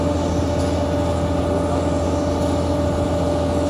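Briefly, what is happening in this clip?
Concrete mixer truck's diesel engine running steadily, an unchanging drone with a constant pitch.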